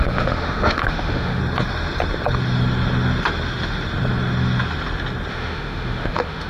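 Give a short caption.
Motorboat engine running at speed with a steady low drone, with scattered sharp knocks and clatters.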